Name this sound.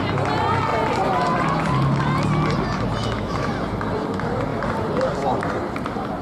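crowd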